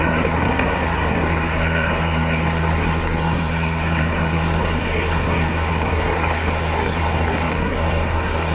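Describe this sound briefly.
Helicopter running on the ground with its rotor turning as it taxis across the apron: a steady, loud hum of rotor and turbine engines.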